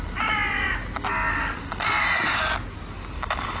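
A crow cawing three times, each harsh caw about half a second long, the third the loudest. Underneath is a low hiss from an AM pocket radio sweeping through stations as a spirit box.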